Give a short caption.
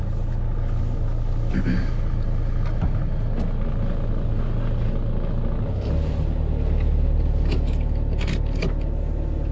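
Car driving away, heard from inside the cabin as a steady low engine and road rumble.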